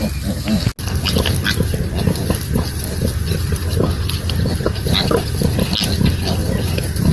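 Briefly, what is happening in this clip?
A sow and her newborn piglets grunting faintly as they root and move through a nest of dry grass and straw, with many short rustles and clicks.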